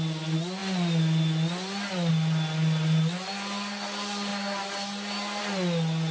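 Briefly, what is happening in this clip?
Random orbital sander running faintly on a wooden cutting board, its motor hum dipping in pitch several times as it is pressed into the wood.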